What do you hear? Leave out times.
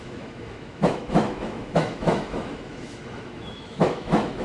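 An out-of-service electric train rolling slowly through the station.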